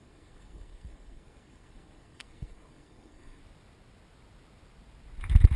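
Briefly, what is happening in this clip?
Paddle and fishing gear being handled in a plastic kayak: a few soft knocks and a click.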